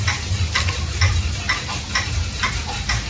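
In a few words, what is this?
ticking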